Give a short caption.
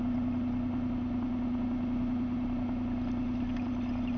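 A steady, loud underwater motor hum on one unchanging low pitch.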